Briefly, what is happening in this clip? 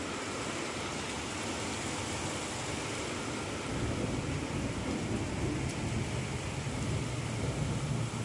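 Heavy rain pouring steadily onto a wet road and ground.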